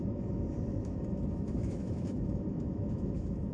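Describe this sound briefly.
Airbus A320neo's turbofan engines at takeoff thrust, heard from inside the cabin during the takeoff roll and lift-off: a loud, steady drone with a low rumble underneath.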